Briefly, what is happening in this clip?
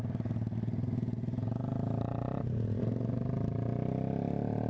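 Motorcycle engine heard from the rider's seat while accelerating: its pitch climbs steadily.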